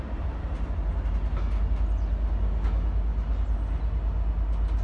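Colas Rail diesel locomotive hauling a train of open box wagons slowly past: a steady low rumble that grows a little louder, with a few sharp clicks and clanks from the wagons.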